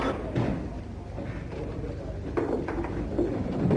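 Indistinct voices in a few short bursts, over the steady low hum and hiss of an old film soundtrack.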